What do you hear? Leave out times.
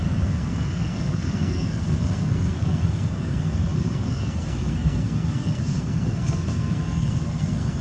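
Steady outdoor background rumble of distant road traffic, with faint short high tones now and then.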